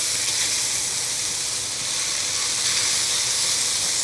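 Onions, mushrooms and garlic sizzling steadily in a hot frying pan.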